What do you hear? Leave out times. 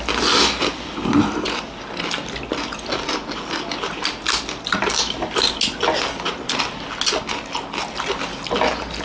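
Close-up eating by hand: fingers mixing rice and egg curry on plates, with chewing and mouth smacks, heard as a quick, irregular run of small wet clicks and smacks.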